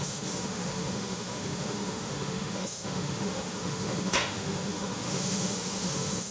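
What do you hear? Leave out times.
Compressed-air paint spray gun hissing as primer is sprayed onto a car door, the hiss swelling and easing as the trigger is worked, over a steady mechanical hum.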